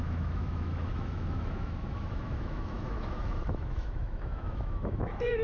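Road noise and wind buffeting the microphone while riding an e-bike through city traffic, a steady low rumble throughout. Near the end a long, wavering howl-like cry cuts in over it.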